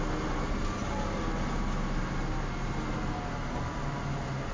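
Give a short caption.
A bus's diesel engine running steadily as the bus climbs a rough mountain road, heard from inside the cab. The engine note wavers slightly in pitch.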